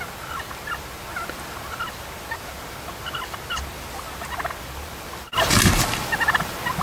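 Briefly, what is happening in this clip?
A flock of wild turkeys gobbling and calling, many short calls overlapping one another.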